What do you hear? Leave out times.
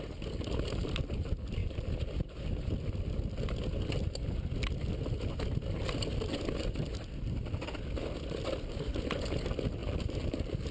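Downhill mountain bike rattling over a rough dirt trail, heard from a camera mounted on the rider: a steady low rumble of tyres and wind on the microphone, broken by frequent sharp knocks from the bike jolting over the ground.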